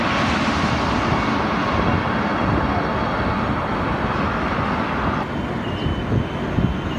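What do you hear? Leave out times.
Suburban electric multiple-unit train running in along the platform, its traction motors whining and falling in pitch as it brakes, over a steady rumble of wheels on rail.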